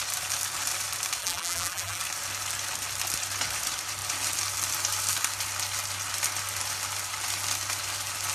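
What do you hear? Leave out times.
Oysters and sliced shallots sizzling in hot oil in a frying pan as they are stirred with a spatula. A few sharp clicks of the spatula on the pan can be heard.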